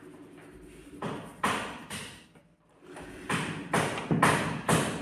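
A series of dull thumps. After a short quiet gap they settle into a regular beat of about two a second.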